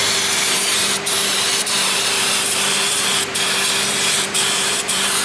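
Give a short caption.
Aerosol can of brake cleaner spraying steadily, with several brief breaks in the spray.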